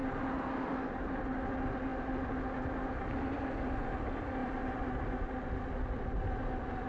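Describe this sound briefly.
Nakto F6 electric fat bike cruising at about 20 mph: a steady hum from its hub motor and fat tyres on asphalt, over low wind rumble on the microphone.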